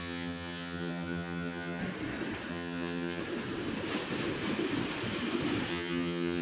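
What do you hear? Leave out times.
Freight train of tank wagons passing close by, hauled by a BB 27000 electric locomotive.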